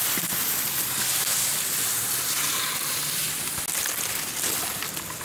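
Dry grass, leaves and twigs rustling and crackling close by, a continuous hissy crackle that fades away near the end.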